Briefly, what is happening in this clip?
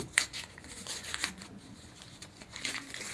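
Black gift-wrap paper being torn and crumpled off a small cardboard retail box.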